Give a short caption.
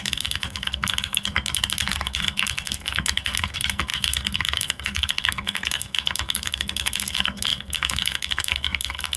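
Fast touch-typing at about 107 words a minute on a mechanical keyboard with lubed, filmed JWK Cotton Candy linear switches, an FR4 plate, neoprene dampening and GMK Hammerhead keycaps. It is a dense, unbroken stream of keystrokes.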